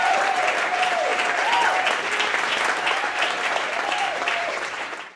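Audience applauding, with a few voices calling out over the clapping; the sound cuts off abruptly near the end.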